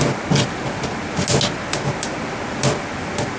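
Cumin seeds and whole spices crackling in hot oil on low heat: faint, scattered pops and ticks at irregular intervals.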